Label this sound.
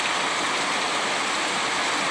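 rain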